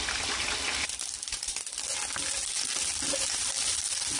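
Spam slices sizzling in a frying pan with a steady hiss. Then, from about two seconds in, dried anchovies crackle and rustle as they dry-fry in their own oil with no added oil and are stirred with a wooden spatula in a nonstick pan.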